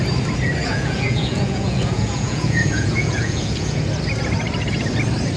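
Many caged songbirds chirping and whistling at once, short overlapping calls scattered throughout, over a steady low murmur of voices.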